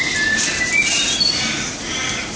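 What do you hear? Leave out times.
A bird singing: a run of short, clear whistled notes, some sliding up or down in pitch, that carries on through the moment.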